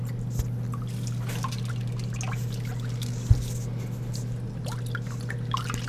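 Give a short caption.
Water splashing and dripping in a stainless steel kitchen sink as hands wash a baby capuchin monkey sitting in the bathwater, over a steady low hum.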